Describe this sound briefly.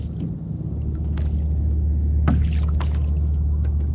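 Small waves lapping against a fishing kayak's hull over a steady low rumble that swells and fades, with a few scattered sharp clicks and knocks.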